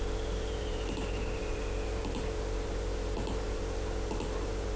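Computer mouse clicking about once a second, five times, each click a quick press-and-release pair, as objects are selected one after another. A steady low electrical hum sits underneath.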